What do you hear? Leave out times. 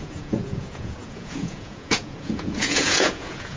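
A steel bar and a tape measure being handled at a workbench vise: scattered light clicks and knocks.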